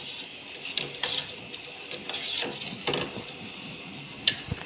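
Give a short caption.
A metal spoon scraping and clinking against a steel pot in irregular strokes as a thick, foaming soap mixture is stirred.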